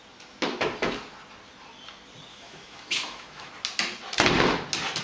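Golden retriever and Jack Russell terrier play-fighting over a toy: scuffling, bumps and paws scrabbling on a wooden floor and dog bed, in short irregular bursts. The loudest, longest bump comes about four and a half seconds in.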